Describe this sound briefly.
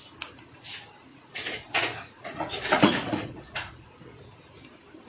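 Metal clinks and knocks of a truck starter motor's parts being handled and fitted together by hand, the armature shaft going into the drive-end housing.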